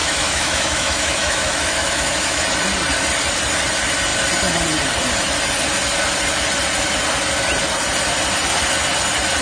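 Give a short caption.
40-inch vertical log band saw running and cutting a log on its manual rail carriage: a steady, loud machine noise of blade and electric motors.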